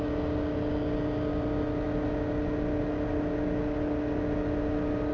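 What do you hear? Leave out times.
Steady electric hum from running aquarium equipment, several held tones over a faint hiss, unchanging throughout.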